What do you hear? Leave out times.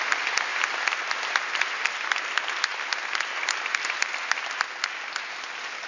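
Audience applauding.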